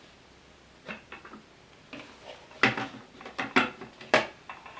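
Plastic measuring jug, funnel and film-developing tank being handled and set down in a ceramic washbasin: a string of light knocks and clatters, with the sharpest ones near the middle and toward the end.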